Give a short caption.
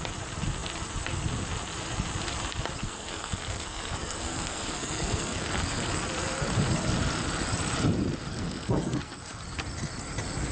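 Wind buffeting the microphone of a moving bicycle, with a steady high insect drone from the fields beside the trail.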